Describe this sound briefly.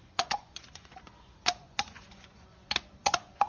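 Olives being cracked one at a time for curing, each struck with a drinking glass against concrete.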